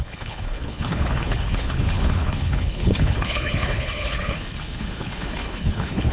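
Mountain bike descending a dirt forest singletrack, heard from a helmet-mounted camera: wind buffeting the microphone over a constant rumble and rattle of tyres and frame on the rough trail. A brief steady squeal sounds for about a second around the middle.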